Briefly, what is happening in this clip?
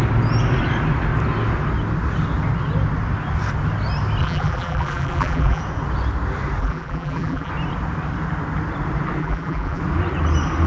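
Outdoor ambience: a steady low rumble with faint bird calls scattered through it and a few light clicks.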